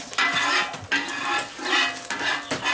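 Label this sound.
spatula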